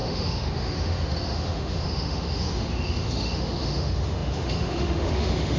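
A running engine's steady low rumble, with a faint hiss above it.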